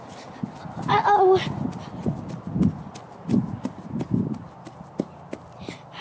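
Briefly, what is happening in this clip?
A phone being carried at a quick pace over grass, with repeated knocks and rustles of handling, and footsteps.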